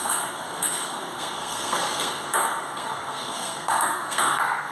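Table tennis ball clicking off the table and the players' rubber bats, about one click every half second, louder and quicker from about four seconds in as a rally gets going.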